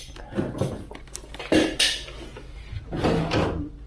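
Objects being handled on a workbench: scattered light knocks and clatter, with one sharper knock about a second in.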